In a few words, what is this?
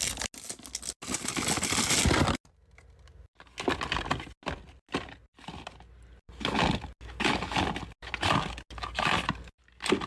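paper, boxes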